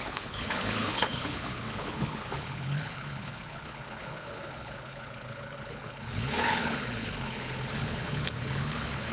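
Suzuki Samurai 4x4's engine working up a dirt track, with a rev that rises and falls in pitch about six and a half seconds in. A heavier in-cab engine rumble is heard briefly at the start and again near the end.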